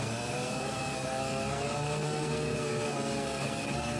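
Ching Yee CY80 mini tiller's small 5 hp engine running under load while its six rotary tines dig into soil. The engine note wavers slowly up and down as the tines bite.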